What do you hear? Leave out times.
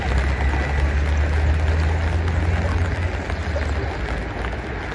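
Light rain falling on a lake's surface, an even hiss, with a steady low rumble underneath.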